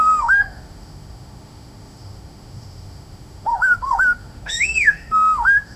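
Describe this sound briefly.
Black-throated laughingthrush singing.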